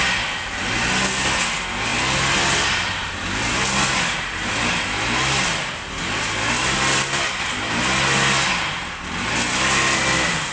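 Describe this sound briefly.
Brush cutter engine running at work.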